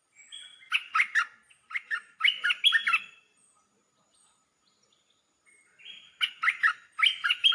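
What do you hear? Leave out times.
A caged merbah lekir bulbul, kept as a decoy to lure wild bulbuls, singing short bouts of quick, bubbly chattering notes.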